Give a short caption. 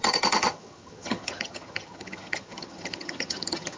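A metal utensil clinking against small ceramic ramekins as mud is mixed.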